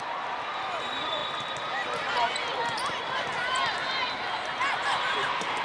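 Indoor volleyball hall din: many short sneaker squeaks on the sport court, sharp slaps of volleyballs being hit and bouncing, and a steady hubbub of voices from players and spectators.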